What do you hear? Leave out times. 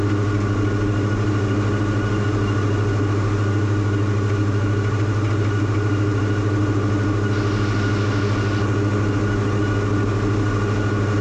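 Diamond DA42's twin Austro AE300 turbodiesel engines and propellers running steadily in flight, heard inside the cockpit as a constant drone with a strong low hum.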